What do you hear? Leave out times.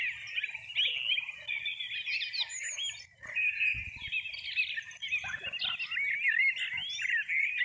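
European goldfinch singing: a fast, twittering run of high, jumbled notes in long phrases, broken by a few short pauses.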